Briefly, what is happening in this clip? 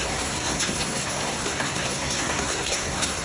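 Steady rain falling on a garden pond, rocks and leaves, with many separate drop ticks and a constant splashing of water at one spot in the pond.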